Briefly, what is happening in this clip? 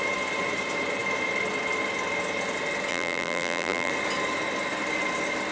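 Standing Class 91 electric locomotive, its onboard equipment running with a steady hum and a thin high whine on top.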